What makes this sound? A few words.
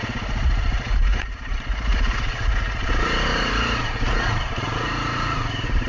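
dirt bike engine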